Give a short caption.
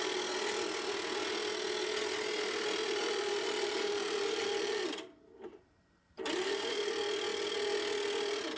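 Electric winch motor lifting the Case backhoe's shuttle-shift transmission on a strap. It runs in four bursts, each a steady whine that rises in pitch as the motor spins up.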